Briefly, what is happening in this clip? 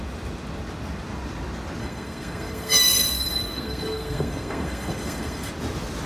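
CSX freight train cars rolling past close by on street-running track: a steady low rumble of wheels on rail.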